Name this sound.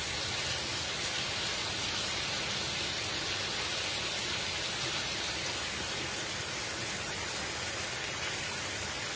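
hail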